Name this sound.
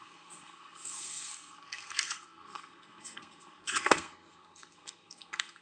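clicks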